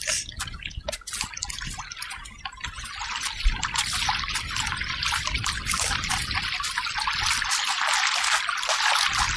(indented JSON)
{
  "title": "Kunkel Lake, Ouabache State Park, Bluffton, IN, USA - Wading in Kunkel Lake near the boathouse (sound recording by Angel Soto)",
  "date": "2019-04-13 14:45:00",
  "description": "Sound recording by Angel Soto. Wading in Kunkel Lake near the boathouse, Ouabache State Park, Bluffton, IN. Recorded at an Arts in the Parks Soundscape workshop at Ouabache State Park, Bluffton, IN. Sponsored by the Indiana Arts Commission and the Indiana Department of Natural Resources.",
  "latitude": "40.72",
  "longitude": "-85.11",
  "altitude": "251",
  "timezone": "America/Indiana/Indianapolis"
}